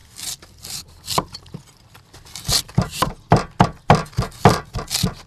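Cleaver slicing a peeled carrot into flat strips on a chopping board: crisp cuts and knocks of the blade on the board, a few spaced out at first, then several a second from about halfway.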